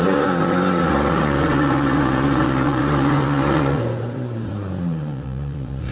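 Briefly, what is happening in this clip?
McLaren 765LT's twin-turbo V8 idling through its quad exhaust.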